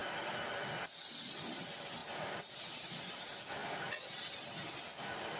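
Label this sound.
spray gun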